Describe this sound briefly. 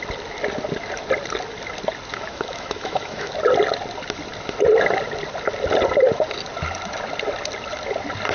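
Water heard by a camera held underwater.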